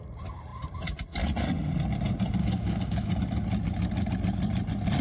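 Straight-piped V8 engine of a 1972 Nordic jet boat running on its trailer, quieter at first, then suddenly much louder about a second in, with a rapid, heavy run of exhaust pulses.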